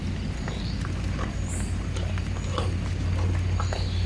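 An agouti's forepaws digging and patting at wet soil and dead leaves as it buries food: faint, irregular soft taps and scrapes, with one sharper tap near three seconds in, over a steady low hum.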